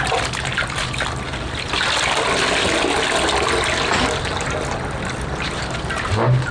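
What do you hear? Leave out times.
Halved napa cabbage being swished and dunked by gloved hands in a steel bowl of brine, the salt-water dip before salting for kimchi: many small splashes and drips.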